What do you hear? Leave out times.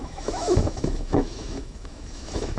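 Scattered clicks, knocks and light plastic rattles of hand work fitting plastic side panels onto a Yamaha YZ450F dirt bike.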